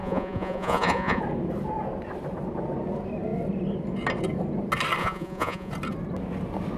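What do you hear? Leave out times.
Garden soil being handled and scooped with a metal scoop while potting plants: irregular crunching scrapes, with five or six louder ones spread through.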